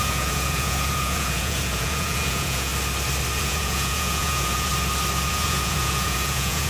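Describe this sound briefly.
Heavy engine running at a steady drone with a steady high whine over it, driving the compressed air that forces water up a new tubewell, mixed with the rush of the high-pressure jet of muddy water gushing from the bore pipe.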